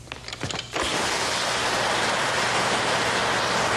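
Toy water blasters spraying water: a few light clicks, then about a second in a steady spraying hiss begins.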